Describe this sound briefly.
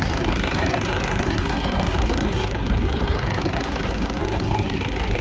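Diesel engines of a JCB 3DX Plus backhoe loader and a tractor running steadily while the backhoe digs rubble and loads it into the tractor's trolley.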